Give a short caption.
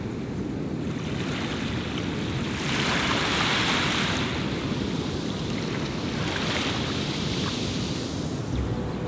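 Waves washing on a shore.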